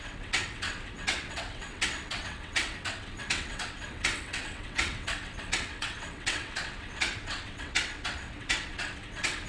enscherange, rackesmillen, tooth belt drive
Inside the historical mill, in a room at the ground floor directly behind the mills running water wheel. The sound of the tooth bell drive running with a constructed imbalance here.
Enscherange, Rackesmillen, Zahnradantrieb
In der historischen Mühle in einem Raum im Erdgeschß direkt hinter dem laufenden Mühlenwasserrad. Der Klang eines konstruktionsweise unbalancierten Zahnriemenantriebs.
À l’intérieur du moulin historique, dans une salle au rez-de-chaussée, directement derrière la roue à aubes du moulin Le son de la courroie qui tourne avec un déséquilibre voulu pour faire fonctionner le mécanisme au premier étage. À l’étage sous le toit du vieux moulin. Le bruit extérieur du moulin à farine.
À l’étage sous le toit du vieux moulin. Le bruit du mécanisme intérieur du moulin à farine.
23 September 2011, ~19:00